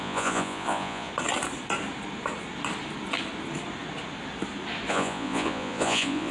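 Steel spoon stirring dry flour and semolina in a stainless steel bowl: a soft scraping with irregular clinks of spoon against bowl, about one or two a second.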